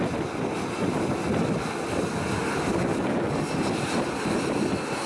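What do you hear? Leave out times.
Boeing 737-700 airliner's twin CFM56-7B jet engines at taxi power as it rolls along the taxiway after landing: a loud, steady jet rumble and hiss.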